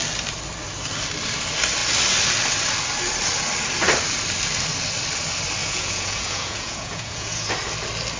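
Skewered meat fillet and vegetables sizzling on a hot charcoal grill grate, a steady hiss that swells about two seconds in as the skewer is turned. A few light clicks of metal on the grate.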